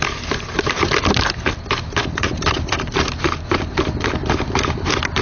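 Dry refractory mix poured from its bag into a metal coffee can, rattling and pattering in quick irregular spurts of several ticks a second.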